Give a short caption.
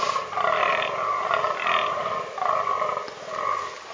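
Fallow buck groaning, a run of about six or seven short groans in close succession: the rutting call of a fallow buck.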